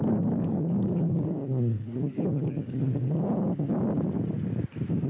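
Indistinct voices of people talking nearby, with wind rumbling on the microphone.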